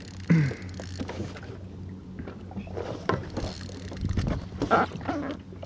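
Handling noise on an inflatable boat during a fight with a tuna on a spinning rod: irregular knocks and rubs over a steady low hum. The sharpest knock comes about two-thirds of half a second in.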